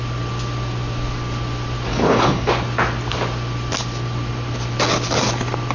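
Plastic card sleeves and a trading card being handled as the card is slid into a sleeve: a string of short rustles and light clicks beginning about two seconds in.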